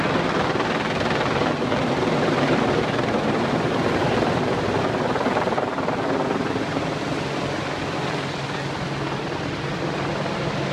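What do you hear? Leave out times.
AH-64 Apache attack helicopter flying low overhead, its rotor and engine noise steady and loud.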